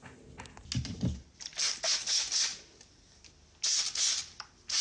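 Hand-held trigger spray bottle misting water onto hair in short hissing spritzes: about four quick sprays in a row around two seconds in, then a few more near the end.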